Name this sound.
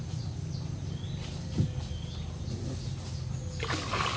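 pouring water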